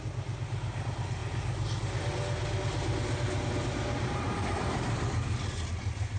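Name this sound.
diesel locomotive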